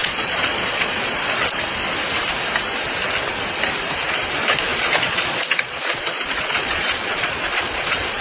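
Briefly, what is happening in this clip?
Whitetail buck rubbing its velvet-stripping antlers against a tree trunk: irregular scraping and knocking of antler on bark over a steady hiss.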